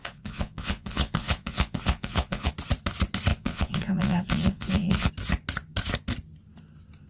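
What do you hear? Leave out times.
A deck of tarot cards being shuffled by hand.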